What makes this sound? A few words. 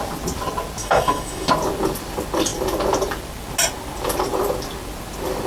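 handling noise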